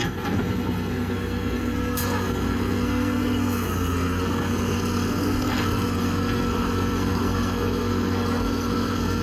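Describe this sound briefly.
Diesel engine of heavy earthmoving machinery running steadily.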